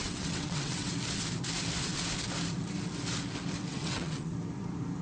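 Clear plastic bag rustling and crinkling as it is folded closed around hot roasted chiles so they steam and their skins loosen, with a sharp click about four seconds in. A steady low hum runs underneath.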